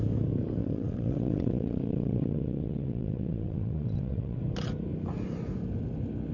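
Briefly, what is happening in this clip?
Steady low outdoor rumble with a few sharp clicks of a Canon 6D's shutter.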